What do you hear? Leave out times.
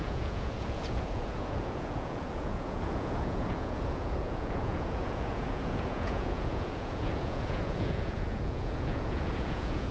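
Surf washing in at the water's edge, with wind buffeting the microphone: a steady rushing noise, heaviest in the low rumble.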